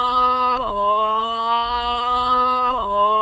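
Motorcycle engine accelerating through the gears. It runs as a steady pitched note whose pitch drops and then slowly climbs again about every two seconds.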